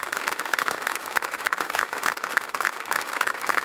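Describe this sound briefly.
A crowd applauding: a dense, steady patter of many hands clapping.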